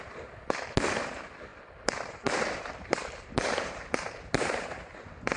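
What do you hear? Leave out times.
A Superior Fireworks 'Glamourous' 16-shot consumer firework battery (cake) with 25 mm tubes firing.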